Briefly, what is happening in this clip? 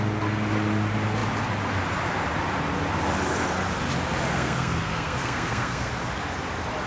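Roadside traffic noise: a motor vehicle's engine running close by.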